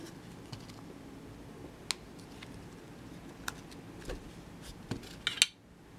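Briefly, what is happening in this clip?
Scattered small clicks and taps of fingers and a small screwdriver handling the parts of an opened iPhone 4 as its battery connector is pressed down.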